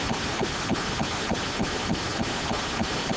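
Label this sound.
ticking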